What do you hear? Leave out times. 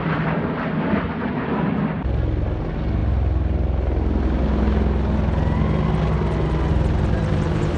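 Two military jets passing overhead with a broad jet roar.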